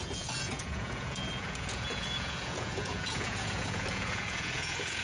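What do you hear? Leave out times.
Steady vehicle engine and road traffic noise, a low rumble with a few short clicks and knocks.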